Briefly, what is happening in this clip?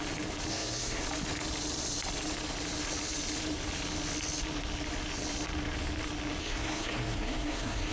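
Mountain bike tyres rolling over a dirt and gravel trail: a steady hiss of grit with scattered small ticks, over a steady low hum.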